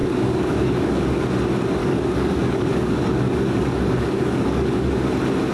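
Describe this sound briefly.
Cabin noise of a De Havilland Canada Dash 8-400's twin Pratt & Whitney Canada PW150A turboprops running at taxi power: a steady propeller drone with several fixed hum tones over a broad rush of air.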